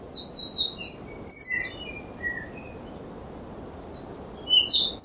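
Small songbirds chirping and twittering in short high calls. A quiet pause of a second or two comes in the middle, then a burst of calls near the end.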